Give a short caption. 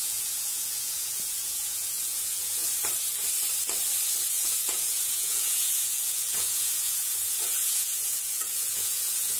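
Finely grated food sizzling in hot oil in a kadai while a spatula stirs it, with repeated scrapes and light knocks of the spatula against the pan.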